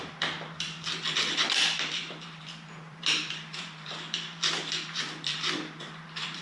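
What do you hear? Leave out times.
Metal hand tool scraping and clicking against the motorcycle's chain sprocket in irregular strokes, digging out thick caked grime so the drive chain can slide off.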